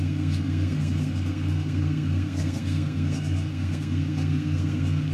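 Fountain pen with a fine, somewhat toothy nib scratching faintly across notebook paper in short strokes as it writes. A steady low hum runs underneath.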